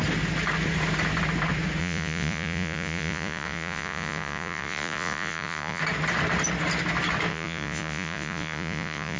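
Vehicle engine running steadily with a low hum as it drives along a dirt trail, with scattered light clicks and knocks.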